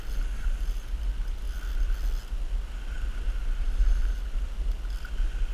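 Steady low rumble of wind buffeting the camera microphone, with a faint thin whir that comes and goes above it.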